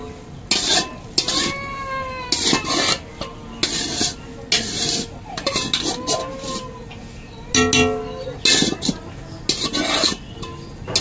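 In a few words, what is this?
stirring spatula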